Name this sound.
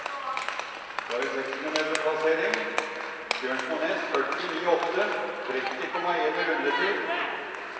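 man's voice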